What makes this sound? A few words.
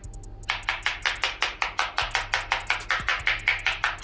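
hex key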